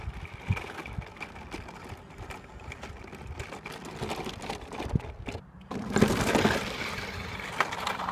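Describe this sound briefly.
Battery-powered radio-controlled toy monster truck driving over paving stones and concrete: its electric motor whining and its plastic body and wheels rattling.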